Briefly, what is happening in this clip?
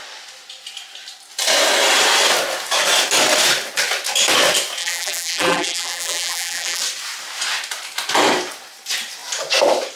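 A cardboard box being unpacked: a knife slitting the packing tape, the cardboard flaps scraping and rustling, and irregular clinks and knocks of metal parts inside the box.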